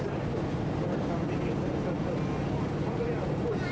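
Steady drone of the 1958 Silver Eagle coach's engine and road noise heard from inside the cabin while it is driving, with an even low hum that does not change.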